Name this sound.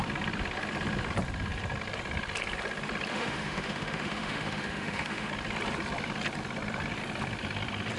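outboard motor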